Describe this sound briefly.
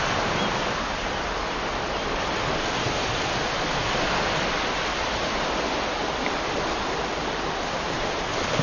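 Steady rushing of ocean surf, an unbroken wash of wave noise that swells and eases slightly.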